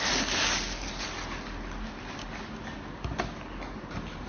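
Thin plastic bag crinkling as a lamp-shaped camera is pulled out of it, dying away after about a second and a half. A couple of light knocks follow as the unit is set down and handled on the desk.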